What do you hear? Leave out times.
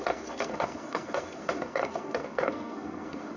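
Wooden spoon tapping and clinking against a glass bowl and a metal pot as dried shrimp are scraped into boiling broth and stirred, over the steady bubbling of the broth.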